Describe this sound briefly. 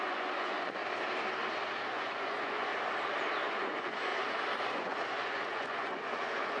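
Class 55 Deltic locomotive's two Napier Deltic two-stroke diesel engines running at low power as it draws slowly forward, a steady dense engine sound.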